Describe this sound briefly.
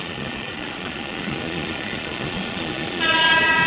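MEMU (mainline electric multiple unit) train approaching with a steady low rumble.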